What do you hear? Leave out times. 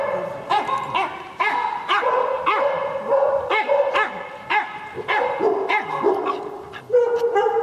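Small dogs barking and yipping over and over while playing.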